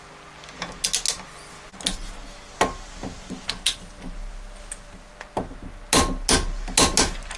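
Metal clicks and clacks of a socket and torque wrench being fitted to and worked on the center bolt at the bottom of a motorcycle fork, tightening it to 51 ft-lb. A few light clicks come about a second in, and the loudest, a run of four sharp clicks, about six to seven seconds in.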